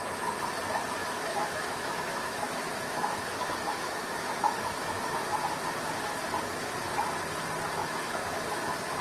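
Steady hiss of a bathroom tap left running, with a few faint short scratches as a double-edge safety razor is drawn over stubble.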